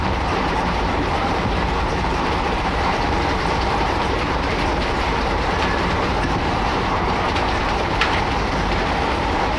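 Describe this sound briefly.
Train running along the rails, heard from aboard: a steady rumble and rush of wheels on track.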